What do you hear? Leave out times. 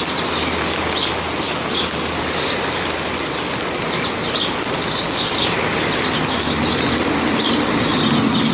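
Small garden birds chirping and calling again and again over a steady, faint outdoor background hiss.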